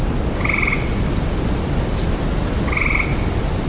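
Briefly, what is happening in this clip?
A frog calling at night.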